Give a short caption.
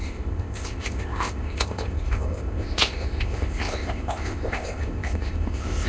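Close-up mouth sounds of a man biting into and chewing a mouthful of pizza.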